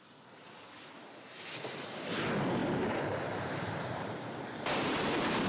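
The twin jet engines of an F/A-18 Super Hornet grow louder as it approaches and lands on the carrier deck for an arrested landing. A whine glides down in pitch as it comes over and touches down about two seconds in. About four and a half seconds in, the jet noise suddenly jumps much louder.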